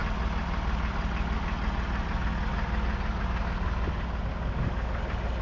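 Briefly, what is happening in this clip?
Ford 5610 tractor's 4.2-litre four-cylinder diesel idling steadily with a low, even rumble.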